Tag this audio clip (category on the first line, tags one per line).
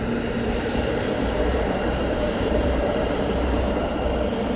Sound effects > Vehicles
Finland
Public-transport
Tram